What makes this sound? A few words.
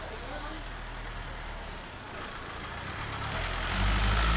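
van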